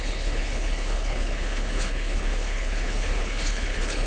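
A motor vehicle engine running steadily with a constant low rumble, amid street traffic noise.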